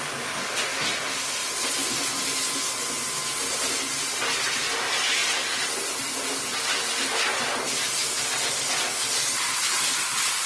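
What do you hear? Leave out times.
Corded electric pet clippers running steadily, with a constant hissing buzz as the blade shears through a husky's thick coat.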